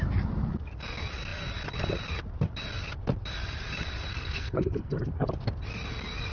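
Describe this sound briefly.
Irregular clicks, scrapes and knocks of metal parts being handled on a workbench: the armature and brush plate of a Yamaha G29 golf cart's 48-volt brushed DC motor being worked on by hand, over a steady hiss.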